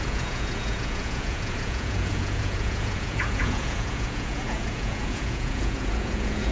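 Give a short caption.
Strong, gusty wind blowing through trees before a rainstorm: a steady rushing noise with a low rumble of wind on the microphone.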